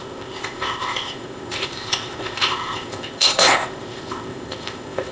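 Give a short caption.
A knife sawing through a toasted, buttered ciabatta roll on a ceramic plate, with faint repeated scraping strokes through the crust.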